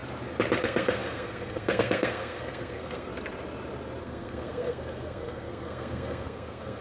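M2 Browning .50 calibre heavy machine gun firing two short bursts of about five rounds each, about a second apart, followed by a low steady background hum.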